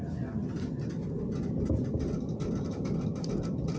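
Cabin of a Hyundai Rotem 142N low-floor tram in motion: a steady low rumble of wheels on rails, with frequent short clicks and rattles and a single thump about two seconds in.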